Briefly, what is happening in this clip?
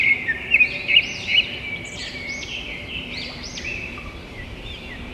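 Birds chirping: many quick, arching chirps in overlapping phrases, faint, with louder bursts now and then.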